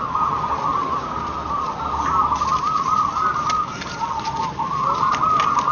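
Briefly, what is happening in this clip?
Several zebra doves (perkutut) cooing together, their repeated phrases overlapping without a break.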